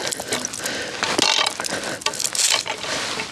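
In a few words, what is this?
footsteps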